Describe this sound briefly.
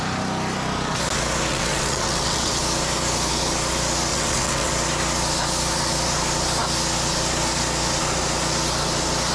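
Gas-engine pressure washer running steadily under load, its small engine droning beneath the hiss of the high-pressure water jet spraying wooden deck stairs.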